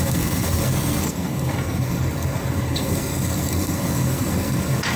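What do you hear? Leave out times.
Chopped garlic sizzling in hot oil in a pan, with a metal spatula clicking and scraping against the pan.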